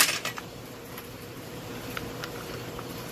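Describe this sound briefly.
Cordless 3/8-inch impact wrench run in three short bursts on the bolts of a planter wheel, taking out loose bolts.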